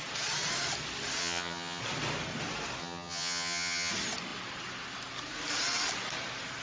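Cordless drill-driver backing out screws from a scooter's wheel mount, running in about four short bursts. Its motor pitch rises and falls with each burst, and the loudest comes about six seconds in.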